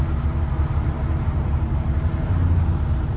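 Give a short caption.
Diesel engine of a London double-decker bus running, heard from inside the passenger saloon.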